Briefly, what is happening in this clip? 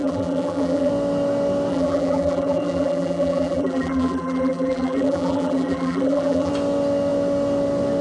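An engine running steadily with a humming tone that steps up and down in pitch a few times, with voices in the background.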